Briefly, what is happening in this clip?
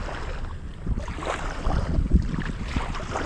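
Wind buffeting the microphone over lapping water, with a low rumble.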